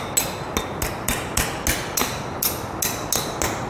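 Hammer tapping a hatchet head to drive it further down its tapered wooden handle: a steady run of light, sharp strikes, about three a second.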